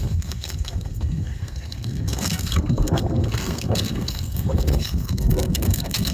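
Low, steady wind rumble on the microphone, with faint voices of people talking in the background and a few light clicks.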